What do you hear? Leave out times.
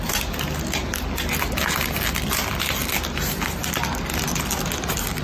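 Wrapping paper around a small handmade paper-flower bouquet crinkling and rustling in the hands as it is folded and tied, in irregular crackles.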